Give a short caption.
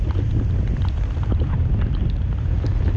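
A car driving on a wet road: a steady low rumble of engine and tyres with a rushing hiss, and scattered faint ticks.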